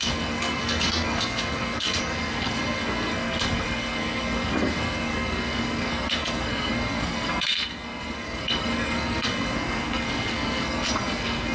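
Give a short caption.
A few small metal clicks and clinks as an ATV wheel is fitted back on its hub, over a steady faint hum.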